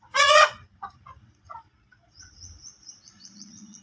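A flock of desi chickens clucking, with one loud squawking call about half a second in. From about halfway through, a fast run of high-pitched chirps continues over the clucks.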